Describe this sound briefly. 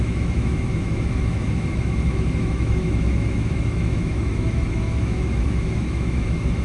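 Steady cabin noise of a Boeing 777-300ER airliner in flight: an even low rumble of engines and airflow, with a faint thin high tone running through it.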